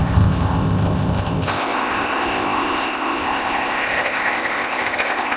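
Recorded drag-race engine noise played back through a phone's small speaker, thin and tinny, with the phone held to the ear to listen for an exhaust pop. A low steady hum runs under it for the first second and a half, then cuts off abruptly.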